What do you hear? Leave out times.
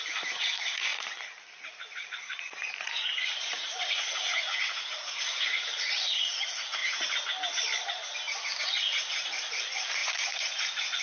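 Forest ambience: a steady high-pitched insect drone under bird chirps and calls that come and go, with a few sharp clicks.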